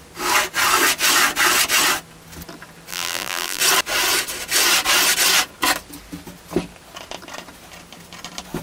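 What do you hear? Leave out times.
Long rubbing strokes across a plywood sheet.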